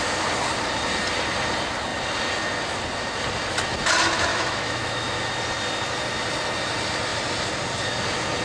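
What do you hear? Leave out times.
Fire engines running at the scene with a steady noise.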